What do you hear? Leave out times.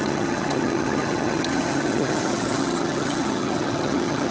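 Car driving: steady road and engine noise.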